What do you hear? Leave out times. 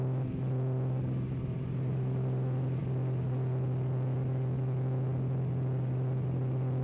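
Propeller aircraft engine holding a constant drone: one steady low hum with a row of even overtones above it, unchanging in pitch.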